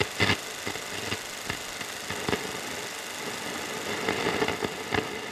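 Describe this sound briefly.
Old valve radio static as the tuning dial is turned: a steady hiss with irregular crackles and pops.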